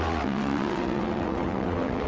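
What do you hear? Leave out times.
Several Kawasaki Ninja 250 four-stroke racing motorcycles at high revs, their engine notes overlapping and rising in pitch as they accelerate through a bend.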